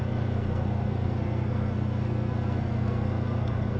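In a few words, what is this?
impact wrench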